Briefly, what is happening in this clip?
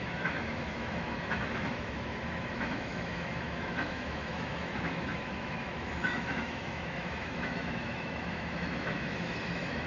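Freight train cars rolling past with a steady rumble of wheels on rail and a few light clicks.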